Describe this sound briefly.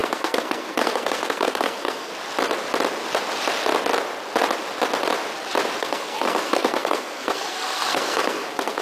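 Fireworks display.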